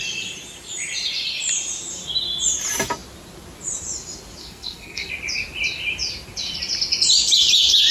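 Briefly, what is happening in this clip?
Songbirds singing in woodland.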